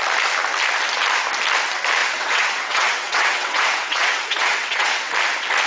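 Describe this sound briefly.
Audience applauding in a hall.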